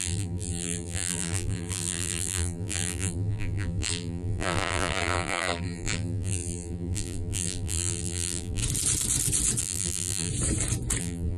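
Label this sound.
marker on bubble wrap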